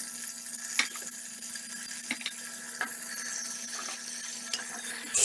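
Pork rib pieces sizzling in hot oil with fried onion and garlic in an aluminium pressure cooker, with a few light knocks as the pieces go into the pan. Near the end the sizzling suddenly gets much louder.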